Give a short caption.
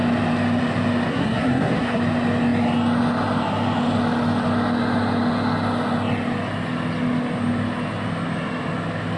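Claas Jaguar self-propelled forage harvester running under load as it chops maize for silage, with the tractors pulling the trailers alongside: a steady, loud mechanical drone with constant hum tones.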